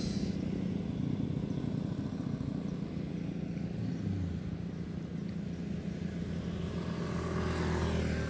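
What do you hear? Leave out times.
Small underbone (bebek) motorcycles running past on a road.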